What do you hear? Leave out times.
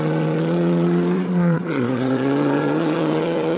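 Rally-prepared VW Golf engine revving hard and backing off over and over as it is driven at speed on a rally stage.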